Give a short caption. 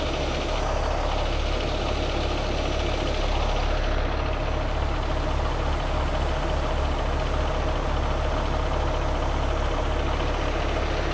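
Heavy diesel trucks idling: a steady low engine rumble that holds level throughout, with no sharp events.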